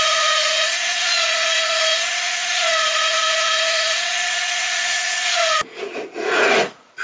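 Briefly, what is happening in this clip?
Random orbital sander running on a thin sapele board: a steady motor whine with sanding hiss, its pitch dipping and recovering again and again as it is pressed down and moved about. It stops abruptly, and a hand plane follows with several short strokes skimming the board's edge.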